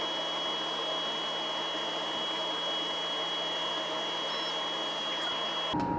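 Laser cutter running while cutting a thin wooden mandolin top: a steady hiss with a thin, high steady whine. About five and a half seconds in it changes abruptly to a different steady background with a lower whine and a single click.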